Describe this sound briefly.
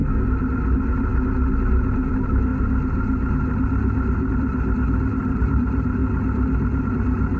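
2012 Yamaha 950 cruiser's V-twin engine running in traffic, heard up close with a low rumble of wind and road noise.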